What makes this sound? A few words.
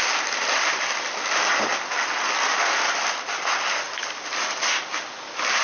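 wrapping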